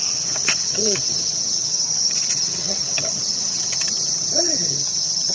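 Steady high-pitched insect chorus. A few brief, low rising-and-falling calls and faint clicks sound underneath it.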